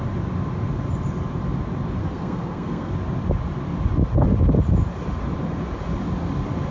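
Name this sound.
wind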